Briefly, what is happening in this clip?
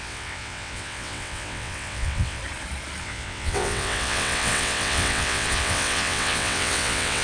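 Meat sizzling on a wire grill over hot charcoal.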